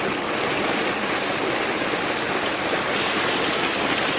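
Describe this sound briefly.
Mountain stream rushing over rocks.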